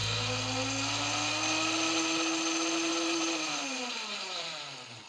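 KitchenAid countertop blender motor running, pureeing a marinade, its pitch climbing slightly as it speeds up. About three and a half seconds in it is switched off and winds down, the whine falling in pitch and fading out.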